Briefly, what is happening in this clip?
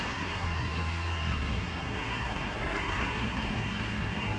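Mitsubishi Colt Diesel dump truck's diesel engine running as the loaded truck drives along the road, mixed with passing motorcycles.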